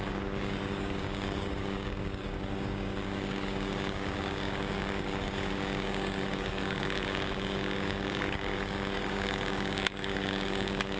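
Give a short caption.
Helicopter engine and rotor running steadily in flight, a constant loud drone with a steady hum.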